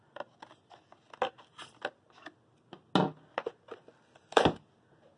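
A Fiskars tag punch's plastic blister pack being cut open with scissors and pulled apart: a string of irregular snips, cracks and crinkles of stiff plastic and card, loudest about two and a half seconds in and near the end.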